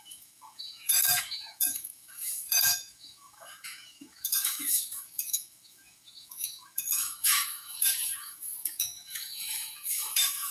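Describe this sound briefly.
Metal fork clinking and scraping against a plate in scattered sharp clinks.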